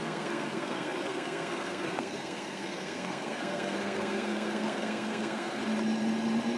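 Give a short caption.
Metal lathe running while a tool bit cuts spline teeth into a steel axle shaft: a steady mechanical whir with a hum that drifts up and down in pitch.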